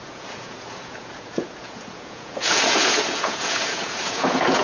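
Handling noise from paper and craft supplies: a small click about one and a half seconds in, then uneven rustling from a little past halfway, surging again near the end.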